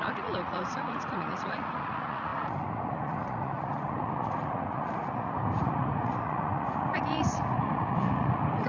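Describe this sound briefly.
Outdoor lakeside ambience.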